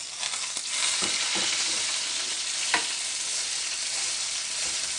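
Steak sizzling in a hot pan after being turned, a steady high hiss that swells as the seared filet goes back down on its raw side. A sharp click about three seconds in.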